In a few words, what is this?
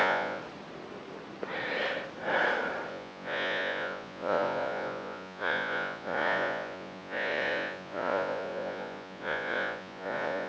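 breathing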